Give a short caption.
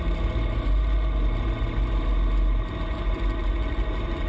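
Junior dragster's single-cylinder engine running, heard close from a camera mounted on the car.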